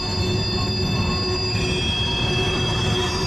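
Freight train of loaded BNSF covered hopper cars rolling steadily across a bridge: a continuous low rumble of wheels on rail, with several steady high-pitched wheel squeals over it that change pitch about halfway through.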